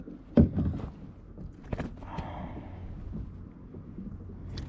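A few hard knocks and thumps against a fishing kayak as a freshly landed bass thrashes. The loudest comes about two-thirds of half a second in and a second one about one and a half seconds in.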